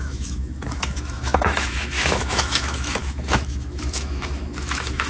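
Paper cash envelopes and a cash wallet being handled on a desk: soft rustling and sliding with a few sharp clicks, about one and a half seconds in, again about three and a half seconds in, and near the end. A faint low hum runs underneath.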